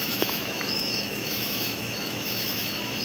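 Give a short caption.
Night insects, crickets, chirping steadily in a dense chorus.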